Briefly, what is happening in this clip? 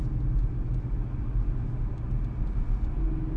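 Inside the cabin of a 2016 Audi S6 with an AWE Touring exhaust, its twin-turbo 4.0 V8 drones steadily while cruising at highway speed in 7th gear, under a low rumble of tyre and road noise.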